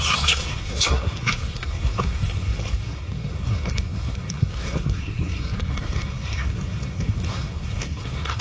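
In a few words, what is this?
monkey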